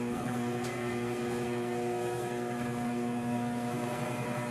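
Commercial pasta sheeting machine running, its electric motor and rollers giving a steady hum with several held tones as the dough sheet feeds out.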